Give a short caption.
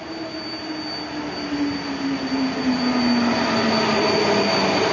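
Locomotive-hauled PKP Intercity passenger train pulling into a station and braking to a stop.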